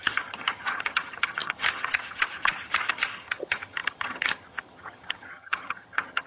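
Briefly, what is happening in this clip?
Small round wooden discs clattering and scraping against each other and the hard surface as hands push and shuffle them about.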